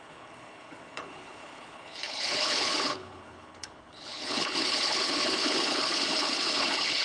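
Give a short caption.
Cordless drill driving self-tapping screws into the sheet-metal intake bracket and cowl, running in three spells.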